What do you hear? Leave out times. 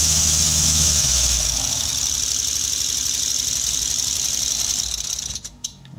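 LEGO pneumatic engine running on compressed air with a steady pitched hum.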